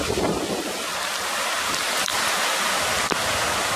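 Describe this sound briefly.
Steady rush of heavy cyclone rain, wind buffeting the microphone and fast-flowing floodwater, with a few sharp clicks.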